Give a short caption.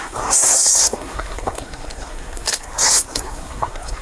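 A person eating cheese fire-chicken instant noodles close to a clip-on microphone: wet chewing.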